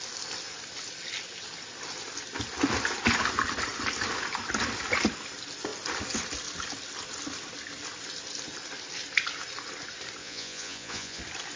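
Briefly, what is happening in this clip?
Kitchen tap running onto wild Swiss chard leaves in a bowl in the sink, with splashing and the rub and rustle of hands washing the leaves and stalks.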